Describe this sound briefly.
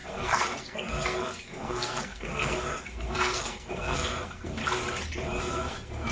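Electrolux LED17 top-load washing machine agitating a heavy blanket in a full tub of water.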